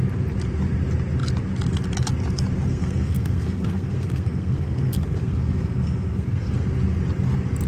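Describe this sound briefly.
Baby monkey chewing and crunching a crisp snack: scattered small crunchy clicks, over a steady low hum.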